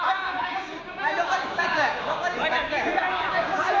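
Several people's voices calling out and talking over one another in a large hall.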